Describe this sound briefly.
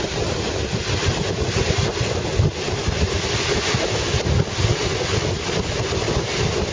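Wind buffeting the microphone over the rush of a high waterfall.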